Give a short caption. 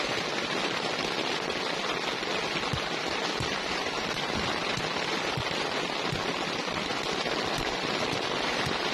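Steady rain falling, a dense hiss thick with the sharp ticks of individual drops.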